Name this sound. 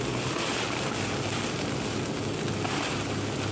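fire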